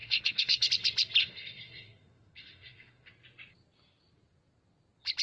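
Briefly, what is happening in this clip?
Kapas tembak (olive-winged bulbul) singing in full voice.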